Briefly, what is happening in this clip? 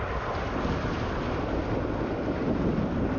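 Jeep Wrangler driving through a shallow, rocky creek crossing: water splashing and tyres churning over wet stones, mixed with engine noise and wind rushing on the microphone.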